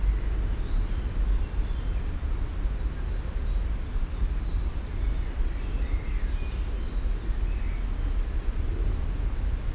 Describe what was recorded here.
along the river Wuhle valley (Wuhletal, Wind in trees and amience near BVG (Berlin public transport) depot. (SD702, DPA4060)